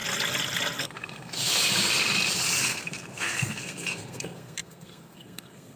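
Soaking water poured from a steel plate through a cotton cloth into a steel bucket, straining soaked chickpeas: a steady gush for about a second, a brief pause, then a louder rush for over a second as the rest tips out. After that come a few faint clicks.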